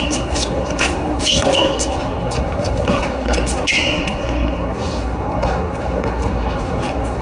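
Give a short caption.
Tennis balls struck by rackets and bouncing on an outdoor hard court during a singles rally.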